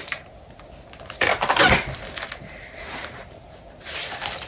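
Paper pages of a hardcover picture book rustling as the book is handled and turned, with a short sharp knock about one and a half seconds in.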